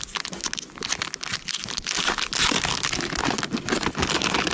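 Clear plastic packet crinkling and crackling as it is opened and a sheet of adhesive lead tape is slid out, in a dense irregular run of crackles that is loudest about two and a half seconds in and again near the end.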